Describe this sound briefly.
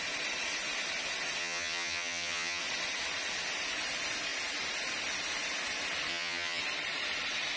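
Band sawmill blade cutting lengthwise through a large log: a steady, loud hiss of sawing over the running mill.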